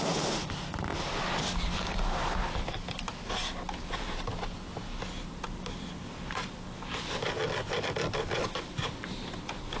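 A hand rubbing and pressing on the leather upholstery of a 2022 Lexus ES 350's rear seat, then fingers pushing and tapping the plastic rear climate vent panel and its controls, giving a string of small clicks and taps, busiest about seven and a half seconds in. The trim is being pressed to test it for creaks and rattles.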